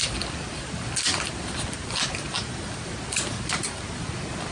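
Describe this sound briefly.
Foil booster-pack wrapper being handled, giving scattered light clicks and crinkles.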